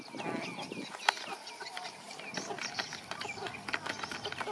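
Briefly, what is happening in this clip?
Chickens pecking feed from plastic bowls: many quick, sharp beak taps, with short high chirping calls from the flock.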